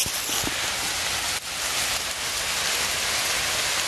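Rain of large drops falling steadily on forest leaves and leaf litter, an even hiss throughout. A few brief knocks sound in the first second.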